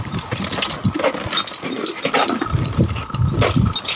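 Irregular knocks, clicks and scrapes of a roped climber's crampons, ice tools and gear on snow and rock, with a few heavier thuds near the end.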